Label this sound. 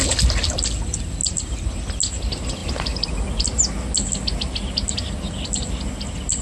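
fish splash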